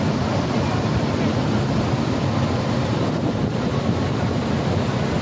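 Kundal Shahi waterfall, its water rushing and pouring over the falls in a loud, steady, unbroken noise.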